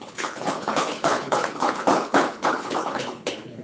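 Audience applauding, a dense patter of hand claps that thins out and fades near the end.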